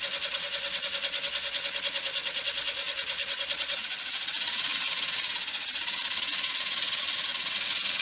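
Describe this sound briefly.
Homemade PVC gearbox and engine model running, its plastic gears and shafts whirring and rattling. It starts suddenly. The pitch rises and falls, with three brief dips.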